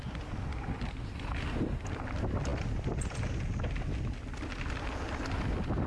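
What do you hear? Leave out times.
Wind buffeting the microphone of a mountain bike's action camera during a fast trail descent, a steady low rumble. Tyres on loose dirt and the bike's own rattles add many short clicks and ticks throughout.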